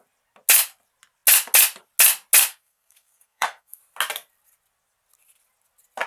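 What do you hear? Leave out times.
Sharp, loud knocks in irregular clusters of one to five, about fifteen in all, with silence between: work on a small wooden table base.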